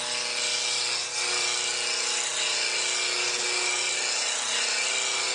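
Wood lathe spinning a spindle blank while a turning tool cuts it down toward a cylinder: a steady hiss of the cut over the lathe's steady hum.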